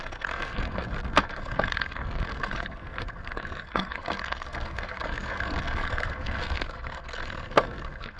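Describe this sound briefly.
Rear-suspended handbike ridden over a rough dirt and grass track, heard from a camera on its frame: a continuous rumble and rattle of tyres and frame that swells and dips with the terrain, broken by four sharp knocks.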